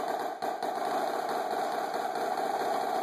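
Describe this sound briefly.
Marching snare drum played with sticks in fast, dense rolls and rudiment passages, nearly continuous.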